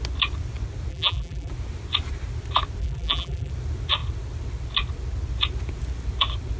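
Baby Alive doll sucking on its pacifier: about ten short sucking clicks, a little under a second apart.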